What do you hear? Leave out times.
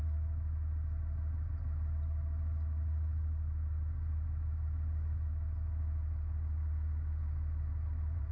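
Fishing boat's engine running with a steady low drone and a hum of several pitched overtones above it.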